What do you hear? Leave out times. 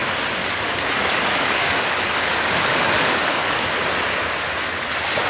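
Recorded ocean surf playing as a background ambience track: a steady wash of waves that slowly swells and eases.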